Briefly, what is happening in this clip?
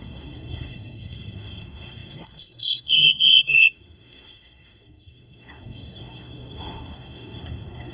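Hill blue flycatcher (tledekan gunung) singing: three phrases of clear whistled notes, each a quick run stepping down in pitch.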